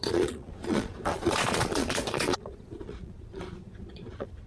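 Crunching of a ridged potato chip being bitten and chewed, a rapid run of crisp crunches that stops about halfway through.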